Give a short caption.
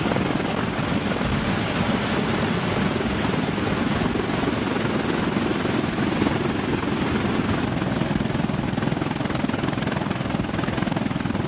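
Steady aircraft noise in flight: a KC-130J tanker's engines and CH-53E Super Stallion helicopters' rotors running together with wind rushing past the microphone, a low, even drone with no distinct beats or changes.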